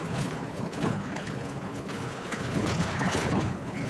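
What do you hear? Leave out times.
Caterpillar 226B skid steer's diesel engine running while its grapple bucket crushes and shoves wooden shelving racks, with repeated irregular cracks and crashes of breaking wood over the steady engine.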